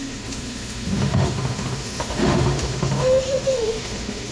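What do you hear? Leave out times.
Italian sausage sizzling as it fries in a pan, a steady hiss.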